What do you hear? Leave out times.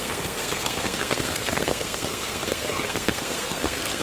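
Heavy monsoon rain falling steadily: the even, dense roar of downpour on the ground.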